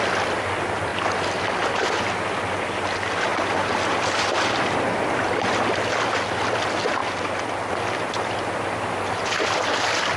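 Shallow sea water lapping and splashing around a wading angler, with many small splashes and clicks and two brief louder splashy washes, one near the middle and one near the end.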